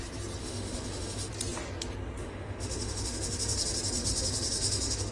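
Alcohol marker scribbling quickly back and forth on a small cardstock tag: a faint, fast, even scratching that comes in about two and a half seconds in and stops just before the end, after a few light ticks of the tip, over a steady low hum.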